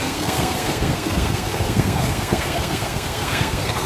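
Wind buffeting the microphone over the steady wash of sea waves on the shore.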